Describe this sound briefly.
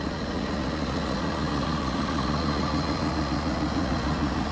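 Rear-mounted diesel engine of a 35-foot motorcoach idling steadily.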